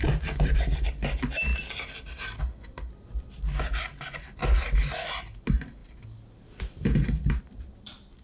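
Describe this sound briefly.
A knife sawing back and forth through a crisp, pan-toasted sandwich, the toasted crust rasping with each stroke.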